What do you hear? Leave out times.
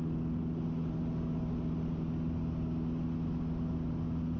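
Cessna 150's Continental O-200 four-cylinder engine and propeller running steadily in flight, heard from inside the cabin as a loud, even drone with a constant low hum.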